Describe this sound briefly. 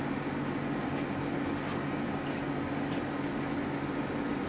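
Steady mechanical hum with a hiss, of the fan or air-conditioner kind, with a few faint ticks scattered through it.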